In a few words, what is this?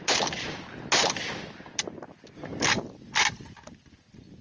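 rifle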